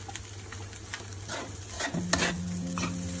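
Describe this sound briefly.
Spatula scraping and knocking against an aluminium wok as fried rice is stir-fried, with a steady sizzle under many sharp, irregular clinks.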